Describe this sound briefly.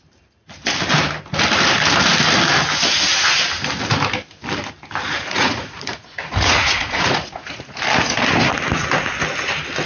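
Cauliflower florets being snapped apart and cut against a boti's upright blade: irregular short crisp crunches and snaps with brief pauses.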